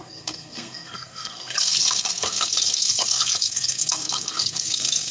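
Garlic cloves dropped into hot cooking oil in a wok, the oil suddenly starting to sizzle and crackle a little under two seconds in and frying steadily from then on.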